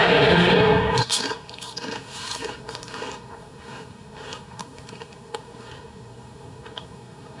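A loud, dense sound that cuts off abruptly about a second in, then crisp, crackly crunches of a cricket-flour tortilla-style chip being chewed, irregular and fading toward the end.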